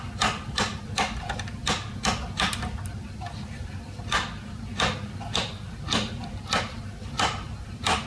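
Rotary time-base selector switch of a Soviet C1-118 analog oscilloscope turned step by step through its ranges: a series of sharp detent clicks, about two a second, with a pause of about a second and a half partway through.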